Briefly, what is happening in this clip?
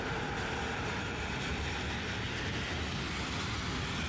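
Electric freight train passing close by.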